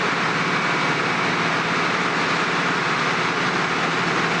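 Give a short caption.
Wirtgen W2200 cold milling machine running: a loud, steady drone of its large diesel engine and the grinding of the milling drum, with steady engine tones under it.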